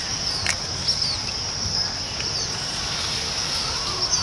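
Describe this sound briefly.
Outdoor woodland background: small birds chirping now and then over a steady high-pitched drone.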